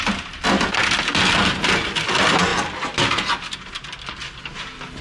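Lower engine cowling of a light aircraft being pulled free and lowered off the nose: a crackling, scraping clatter of the panel rubbing against the airframe for about three seconds, then quieter handling.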